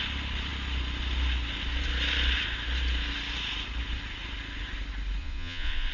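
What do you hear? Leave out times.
A motor vehicle's engine running while driving, its pitch rising and falling at times, with clatter and a low rumble.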